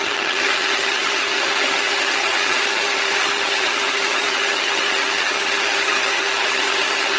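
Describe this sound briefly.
Harbor Freight portable band saw with a 14-teeth-per-inch Lenox blade running steadily, an even hiss with a constant hum.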